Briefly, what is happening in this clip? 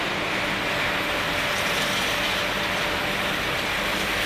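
Continuous automatic snack fryer line running: steady, loud machinery noise from its conveyor and drive as fried snack chips are carried out of the oil.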